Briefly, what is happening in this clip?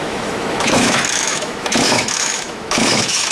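Small engine fed on HHO gas being cranked to start.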